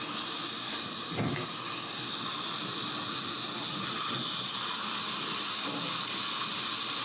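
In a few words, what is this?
dental suction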